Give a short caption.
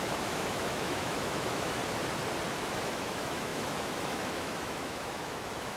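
Ocean surf.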